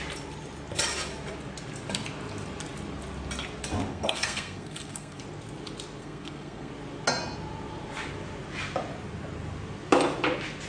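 A cooking utensil scraping and knocking against the side of a stainless steel pot as sliced grilled pork is tossed in sauce. The strokes are irregular, with the sharpest knocks near the end.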